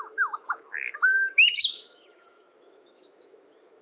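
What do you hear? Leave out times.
A cacique (the 'tecelão') singing: three phrases of quick rising and sweeping notes.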